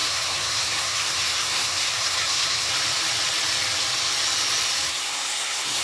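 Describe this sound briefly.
Angle grinder with an abrasive disc grinding down a metal block clamped in a vise.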